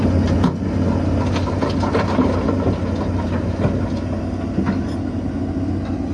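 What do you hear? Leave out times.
Volvo EC210 excavator's diesel engine and hydraulics running steadily under load while it digs and loads rock. Rock clatters and scrapes several times as the bucket bites into the stockpile and tips its load into the dump truck's bed.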